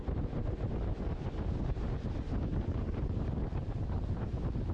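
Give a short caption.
Heavy wind buffeting the microphone of an open tour boat under way, over the rush of water along the hull.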